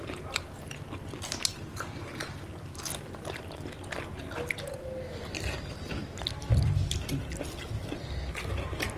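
People eating at a table: chewing and biting food, with many small crisp crunches and mouth clicks. A dull low bump comes about six seconds in.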